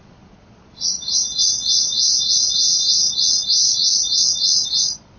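A bird chirping faintly in a fast, high trill of evenly repeated notes. It starts about half a second in and stops sharply about four seconds later.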